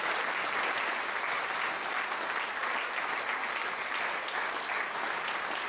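Audience applauding: dense, steady clapping of many hands, easing slightly near the end.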